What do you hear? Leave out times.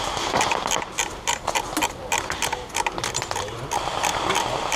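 Footsteps on a woodland dirt path, an irregular series of crunches and clicks.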